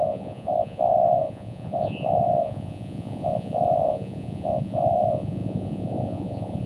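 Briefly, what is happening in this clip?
Spotted dove cooing: soft low coos in repeated phrases of two to four notes, with short pauses between the phrases.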